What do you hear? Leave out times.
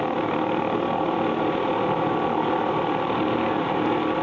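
McDonnell Douglas MD-520N NOTAR helicopter's turbine running steadily close by: a constant rush with a steady whine through it.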